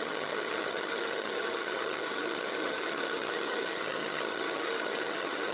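Handheld hair dryer with a diffuser attached, running steadily on its low setting: an even rush of air with a steady hum in it.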